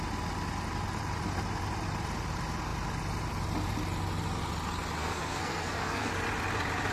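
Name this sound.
tractor engine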